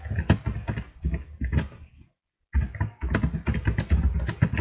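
Typing on a computer keyboard: a quick run of key clicks, a short pause about halfway, then another run of clicks.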